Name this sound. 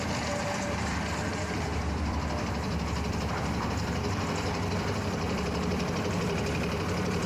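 diesel locomotive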